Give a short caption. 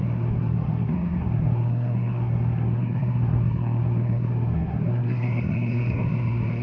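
Lamborghini sports car engine idling steadily in neutral with a low, even hum, heard from inside the cabin.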